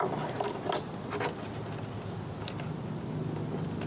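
Small, sharp plastic clicks and rattles of wire connectors and the plastic housing being handled at a Mosquito Magnet's circuit board, several in the first second and a half and one more a little later.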